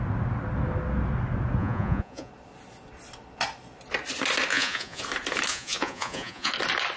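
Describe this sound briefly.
Coffee beans clattering and rattling in the hopper of a Shardor electric coffee grinder, in a run of sharp clicks and pours with two longer rushes.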